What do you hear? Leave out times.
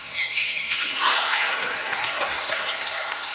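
Basketball bouncing on a hardwood gym floor, under voices echoing in a large gym.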